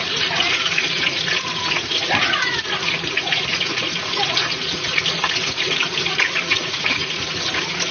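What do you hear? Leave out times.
Pieces of fish deep-frying in hot oil in a karahi, with a steady sizzle and a constant fine crackle.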